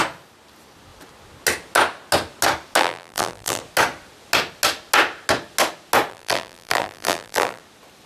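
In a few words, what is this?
hammer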